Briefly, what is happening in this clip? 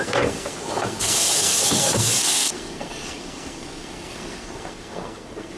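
Metal frying pan and spatula clattering as the pan is handled.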